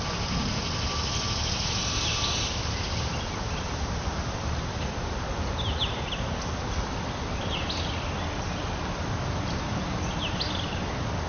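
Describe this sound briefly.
Insects trilling in a steady, high-pitched drone.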